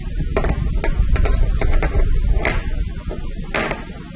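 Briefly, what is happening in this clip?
Irregular small clicks and ticks of hands handling fishing wire, a metal crimp sleeve, a line protector and a flying fish lure on a workbench.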